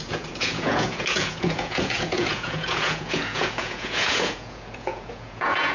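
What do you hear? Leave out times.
Cardboard retail box being opened by hand: a tab pried loose, the lid flaps pulled apart and the inner cardboard tray slid out, giving a run of irregular scrapes, rustles and knocks.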